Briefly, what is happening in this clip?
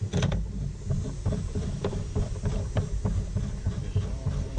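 Irregular light clicks and knocks of PVC pipe fittings being handled during a dry test fit, over a loud, uneven low rumble.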